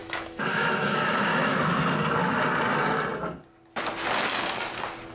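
Plastic wrapping rustling and crinkling as it is pulled off a rolled area rug. It stops abruptly about three seconds in, then starts again.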